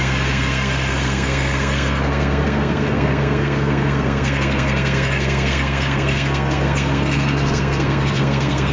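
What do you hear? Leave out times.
Engine-driven Frick sawmill running at steady speed, its engine's drone unbroken throughout.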